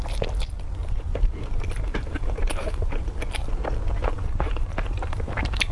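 Close-miked biting and chewing of a soft steamed shaomai dumpling: many short wet smacks and clicks from the mouth, over a steady low hum.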